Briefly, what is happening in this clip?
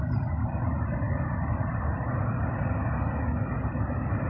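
Two coupled ICE 3 high-speed electric trainsets passing at speed.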